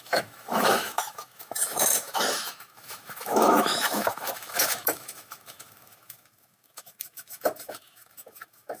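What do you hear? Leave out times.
Handling noise as a new brake rotor is lifted and slid over the hub's wheel studs.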